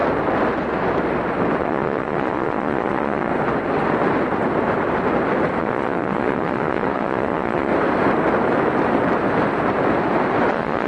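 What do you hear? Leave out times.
Steady wind rush over a helmet-camera microphone while riding a motorcycle, with the bike's engine running steadily underneath.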